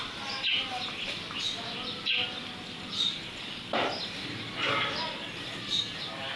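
Knife scraping kernels off an ear of white corn into a plastic basin: a series of short scraping strokes, with a sharp knock about four seconds in. Birds chirp faintly in the background.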